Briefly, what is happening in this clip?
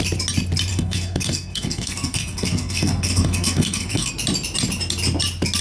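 Metal-tined carpet beater combs striking down the newly tied knots and weft on the warp threads of a hand-knotted carpet, several weavers at once.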